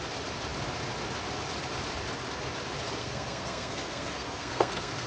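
Steady, even hiss of background noise, with one short sharp click about four and a half seconds in.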